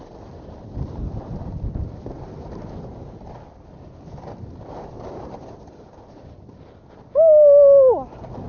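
Skis sliding and carving over groomed snow, with wind rushing on the microphone. Near the end a loud held whoop lasts about a second and drops in pitch as it ends.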